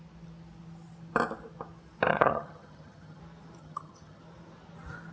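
A few sharp metal clicks and clacks from hand work with a small nut driver on a diaphragm pump's retaining nut and washer, including the tool being set down on a wooden workbench. Two louder clacks come about one and a half and two and a half seconds in, with a small click between them and a light ping later.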